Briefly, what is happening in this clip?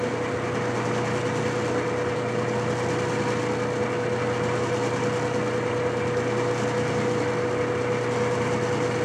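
Clausing metal lathe running steadily, its single-point tool taking a threading pass along an Acme thread; a constant hum with one clear steady tone.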